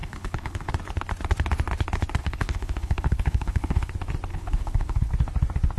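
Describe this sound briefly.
Very fast fingertip tapping on a soft black case held close to the microphone.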